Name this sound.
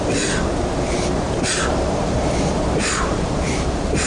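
breathing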